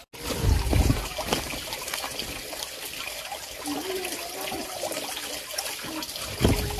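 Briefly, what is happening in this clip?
Water trickling steadily.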